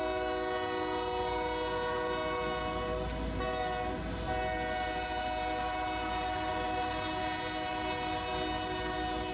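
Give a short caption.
Diesel locomotive air horn sounding the grade-crossing pattern: two long blasts, a short one.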